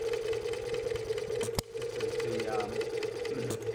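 Small model hit-and-miss engine running on fuel vapor drawn from a jar tank, a steady mechanical clatter of rapid ticks over a constant hum. It breaks off briefly with a knock a little under two seconds in.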